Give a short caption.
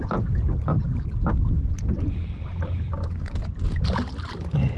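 Hooked fish splashing and thrashing at the water's surface beside a boat's hull, in a few short, sharp bursts.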